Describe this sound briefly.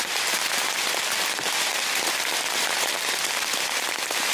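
Heavy rain falling on a tent, a dense, steady patter of drops.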